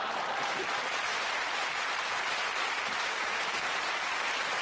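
Studio audience applause: a dense, even clapping that holds at a steady level.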